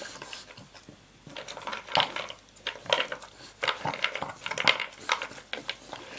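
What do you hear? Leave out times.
A dog eating dry kibble from a slow-feeder bowl: irregular clattering of kibble and bowl as it noses around the raised knobs.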